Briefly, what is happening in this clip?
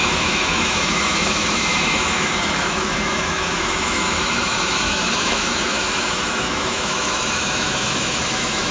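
Xiaomi Mi robot vacuum running.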